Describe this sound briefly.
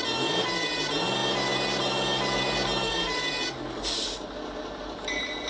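Simulated truck engine sound from an ESP32 RC engine sound unit through a small speaker, revving up and down with the transmitter's throttle, its volume following the throttle.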